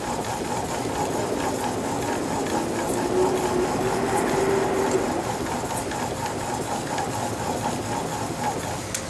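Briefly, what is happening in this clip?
Steel blade clamped in a honing jig being rubbed back and forth over an extra-fine DMT diamond sharpening stone: a steady, continuous scraping. This is the final extra-fine honing stage of the edge.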